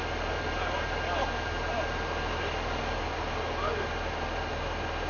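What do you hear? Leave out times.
Mobile crane truck's diesel engine running steadily with a low, even hum, faint voices underneath.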